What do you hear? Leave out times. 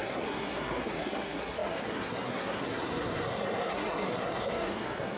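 Waves breaking on a beach.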